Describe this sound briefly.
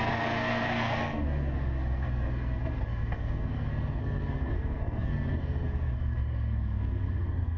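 Jeep Cherokee XJ's 4.8-litre LS V8 heard from inside the cabin, running low and steady.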